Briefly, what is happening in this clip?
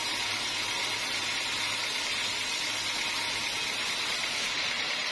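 Home-built band sawmill running and sawing through a hard teak log: a steady, continuous machine noise of blade and motor with a faint steady tone.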